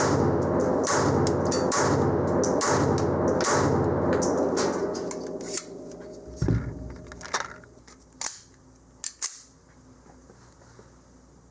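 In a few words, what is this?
gunshot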